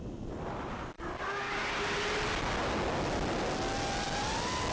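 Brushless motors and propellers of an Armattan F1-4B FPV racing quadcopter. The motors start low, throttle up about a second in, and then run hard as a whine over a loud rushing noise, the whine slowly rising in pitch toward the end.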